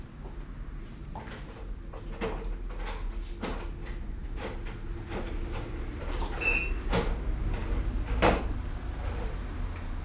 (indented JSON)
{
  "title": "refrath, dolmanstrasse, bauernmarkt",
  "description": "nachmittags in kleinem bauernamrkt an hauptverkehrsstrasse - kundengespräch\nsoundmap nrw - social ambiences - sound in public spaces - in & outdoor nearfield recordings",
  "latitude": "50.96",
  "longitude": "7.11",
  "altitude": "78",
  "timezone": "GMT+1"
}